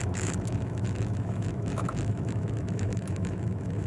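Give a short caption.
Road vehicle running steadily while travelling, a constant low engine and road hum with a few faint clicks and rattles.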